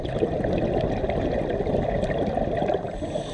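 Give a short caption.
Scuba diver breathing through a regulator underwater, muffled through a camera housing.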